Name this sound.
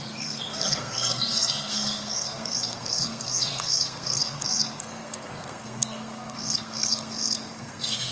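bird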